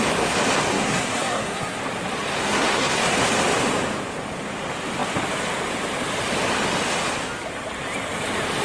Livathou, Greece - waves on beach
Not the greatest recording but it will loop seamlessly.